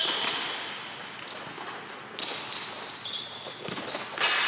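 A futsal ball being kicked and bouncing on a hard indoor court, with athletic shoes squeaking on the floor, echoing in a large hall. There is a louder burst near the end.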